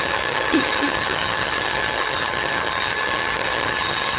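KitchenAid Artisan stand mixer running steadily with its wire whip, whipping eggs and sweetener: an even motor whine with a faint high hum.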